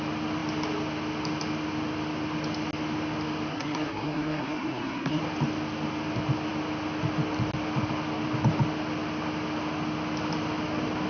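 Computer keyboard typing and mouse clicks, scattered light taps that cluster in the middle, over a steady fan hum.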